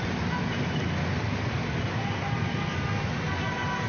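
Heavy, jammed city traffic of jeepneys, motorcycles, tricycles and buses: engines running in a steady low rumble. A few short horn toots sound in the second half.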